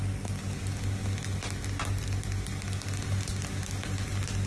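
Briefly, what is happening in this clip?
Egg fried rice crackling in a hot non-stick frying pan: scattered sharp pops at irregular moments over a steady low hum.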